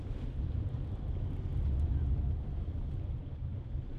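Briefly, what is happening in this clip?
Strong wind buffeting the microphone as a steady low rumble, over the wash of a rough sea.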